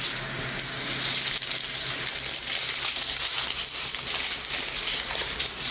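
Small plastic packets of diamond-painting drills being handled and taken out: a steady crinkling of thin plastic with a dense patter of fine clicks from the tiny drills.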